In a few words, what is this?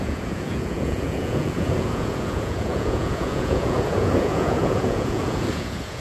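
surf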